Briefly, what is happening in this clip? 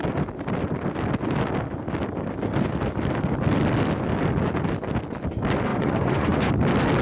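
Wind buffeting a microphone held out of a moving train's carriage window, in irregular gusts over the train's running rumble.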